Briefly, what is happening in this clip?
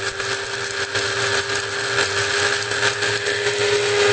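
Electric blade coffee grinder grinding dried rose hips. After a few light clicks.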